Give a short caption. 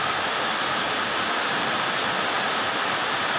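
Heavy rain pouring down steadily, a dense, even hiss of a downpour that neither builds nor eases.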